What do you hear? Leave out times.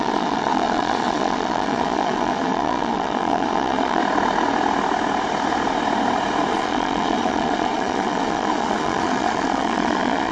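Antonov An-22's Kuznetsov NK-12MA turboprop engines, with their contra-rotating propellers, running steadily on the ground in a loud, unchanging drone.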